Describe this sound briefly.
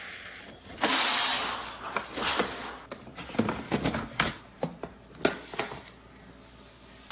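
Dry rice grains falling from a rice dispenser into a rice-cooker's inner pot, a rattling patter that comes in irregular bursts with clicks.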